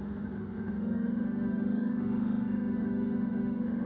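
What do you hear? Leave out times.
Can-Am Outlander ATV engine running at a steady trail-riding pace, its revs wavering a little and easing off briefly a couple of times.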